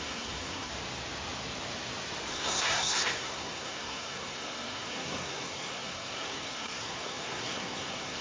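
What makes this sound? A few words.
boiling water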